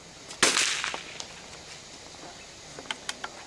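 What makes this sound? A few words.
rifle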